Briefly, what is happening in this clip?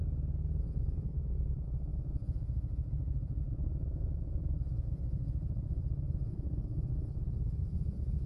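Yamaha MT-07's 689 cc parallel-twin engine running through an aftermarket muffler with a nearly 4-inch outlet, giving a steady, loud, deep rumble as the bike rolls slowly in traffic.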